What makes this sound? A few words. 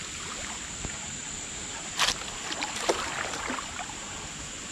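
water splash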